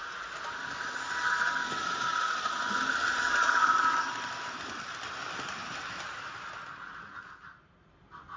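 Model train running past close by on the layout track, louder as it goes by around three and a half seconds in, then fading away. The sound drops out briefly near the end.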